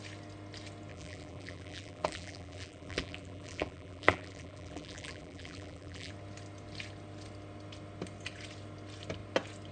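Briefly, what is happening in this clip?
Wooden spoon stirring pieces of squid in a stainless steel pan: scattered soft knocks and scrapes of the spoon against the pan.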